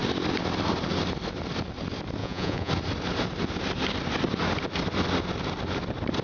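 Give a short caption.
Motorcycle engine running steadily at cruising speed.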